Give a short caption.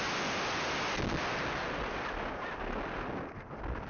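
Model rocket motor roaring, heard from a camera riding on the rocket.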